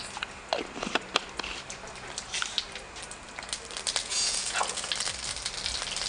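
Mustard seeds popping and spluttering in hot sesame oil in a kadai: scattered sharp pops, with the frying sizzle growing denser about four seconds in.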